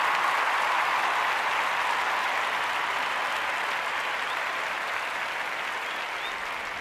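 A crowd applauding: steady clapping that slowly fades.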